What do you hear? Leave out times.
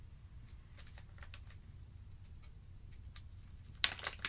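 Small plastic zip-lock bag handled with faint crinkles and clicks.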